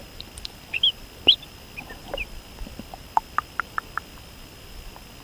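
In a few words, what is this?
rustling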